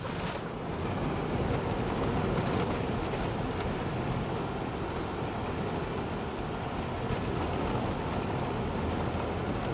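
Steady road noise of a van driving on a snow-packed road, engine and tyre noise heard from inside the cabin.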